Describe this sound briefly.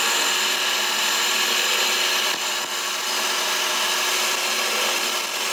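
Homemade drill press running, its bit cutting into metal as the lever feeds it down: a steady cutting hiss with a low motor hum that comes and goes.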